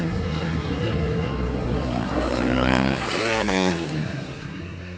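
Pré-Moto 3 racing motorcycle engine running at high revs along a straight. Its pitch drops a little over three seconds in, and it then fades as the bike goes by.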